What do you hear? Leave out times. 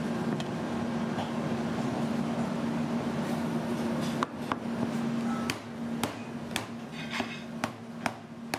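Chef's knife striking cooked lobster claws wrapped in a towel on a cutting board to crack the shells.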